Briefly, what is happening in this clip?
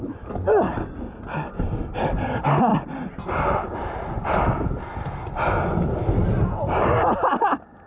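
A man's gasps and groans.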